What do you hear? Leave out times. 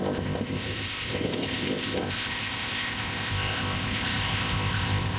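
CSX GE ES44AH diesel locomotive's air horn sounding two long blasts and one short, the long-long-short opening of a grade-crossing signal, over the steady drone of its GEVO-12 engine and the rumble of wheels as the train approaches.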